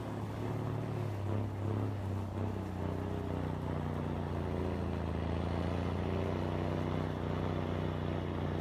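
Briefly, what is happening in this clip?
Diesel engine of an M920 6x6 military semi-tractor running steadily under load as it pulls a manure tanker through a field.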